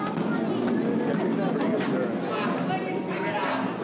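Indistinct voices of people chatting, carrying in a large hall, with a few sharp knocks in the first half.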